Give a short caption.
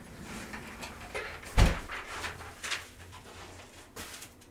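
Handling noises on a desk or table.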